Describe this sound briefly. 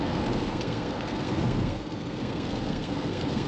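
Rain and wet-road tyre noise heard from inside a moving Tesla Model X's cabin: a steady rushing hiss over a low road rumble.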